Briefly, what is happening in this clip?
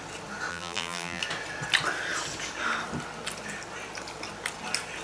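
Chicken nuggets being chewed by two people, faint, with scattered small clicks and mouth sounds.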